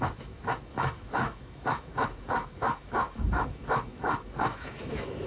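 Fine-liner pen nib scratching quick, short hatching strokes on watercolour paper, about three strokes a second, stopping about four and a half seconds in.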